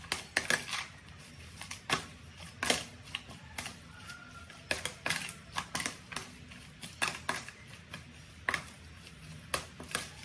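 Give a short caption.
A utensil mixing shredded vegetable salad in a plastic tub.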